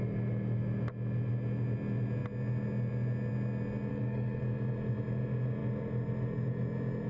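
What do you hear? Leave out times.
Seven Marine 557 outboard, a supercharged GM LSA V8, running steadily at high speed while pushing a 29-foot boat.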